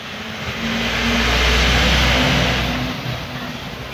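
A road vehicle passing by: a rumble and hiss that swells to a peak about one and a half seconds in, then fades away.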